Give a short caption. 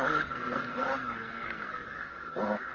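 Two-stroke Kawasaki KX motocross bike engine running, lower for the first part.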